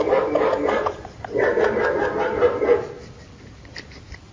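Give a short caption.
Frightened yelling and shrieking in two long outbursts.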